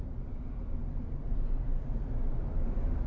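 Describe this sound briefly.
Road traffic crossing the bridge directly overhead.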